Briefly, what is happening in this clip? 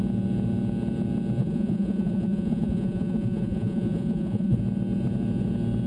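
Rolls-Royce Tay 650-15 turbofan of a Fokker 100 running steadily in flight, heard from inside the cabin right beside the rear-mounted engine: a loud, even drone with several steady tones over it.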